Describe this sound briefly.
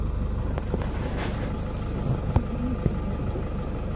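A vehicle engine idling steadily.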